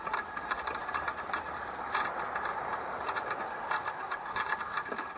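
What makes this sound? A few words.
mobility scooter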